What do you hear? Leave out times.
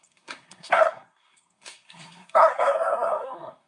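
West Highland white terrier barking at a squeaky toy he can't reach.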